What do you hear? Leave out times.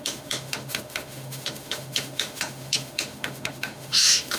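Budgerigar chattering.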